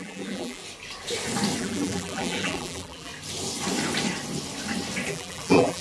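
Tap water running into a bathroom sink while the face is rinsed with handfuls of water, in uneven splashes; the water noise drops away about six seconds in.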